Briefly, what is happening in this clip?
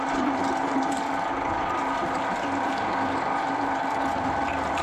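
Twin-shaft shredder running with a steady mechanical drone.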